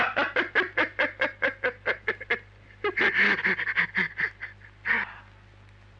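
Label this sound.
laughter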